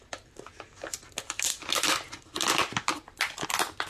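Plastic resealable glitter pouch crinkling and crackling as it is handled, in irregular bursts of crackle.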